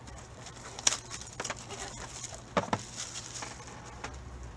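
Gloved hands handling trading card boxes and cards on a table: light rustling, with a sharp tap about a second in and two more close together near the three-second mark, as a sealed cardboard hobby box is set down.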